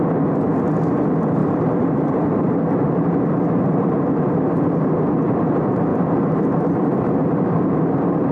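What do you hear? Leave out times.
Jet airliner cabin noise in cruise: a loud, steady rush of engines and airflow heard from inside the cabin.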